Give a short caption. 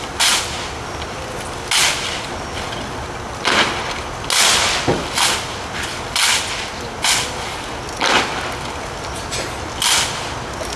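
Sharp, irregularly spaced cracks, about a dozen, from a drill platoon's hands slapping M1 Garand rifles and heels striking the pavement.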